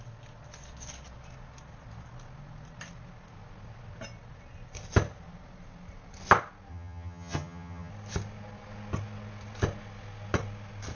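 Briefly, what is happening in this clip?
Chinese cleaver chopping on a bamboo cutting board as tomato and shallot are cut.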